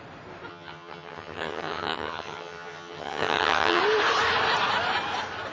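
Audience laughter, swelling loudly about three and a half seconds in and dying down about two seconds later, after a low murmur of voices.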